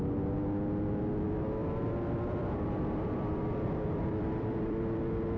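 Yamaha R1's inline-four engine pulling under wide-open acceleration, its pitch climbing steadily, then dropping sharply about two and a half seconds in as it shifts up a gear before climbing again.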